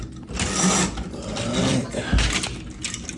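Window roller shade being raised by hand, its mechanism rattling and clicking irregularly, with a couple of dull bumps.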